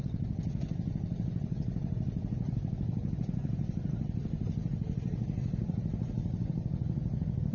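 A small engine running steadily with an even, fast putt-putt pulse.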